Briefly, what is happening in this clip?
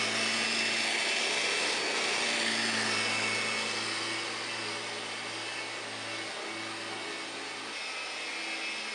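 1999 Kirby G5 upright vacuum cleaner running steadily as it is pushed back and forth over carpet, its motor whine swelling louder and easing off a couple of times with the strokes.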